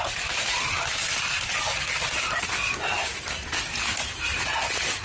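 Sheet of aluminium foil crinkling as hands fold and crumple it, a steady run of small quick crackles.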